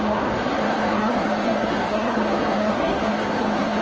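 A steady low hum over an even hiss, unchanging throughout.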